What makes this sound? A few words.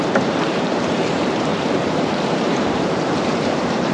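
running water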